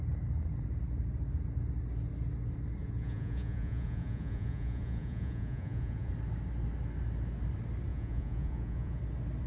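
Steady low outdoor rumble, like road traffic or a running engine somewhere off-camera, holding at an even level throughout, with a faint click about three seconds in.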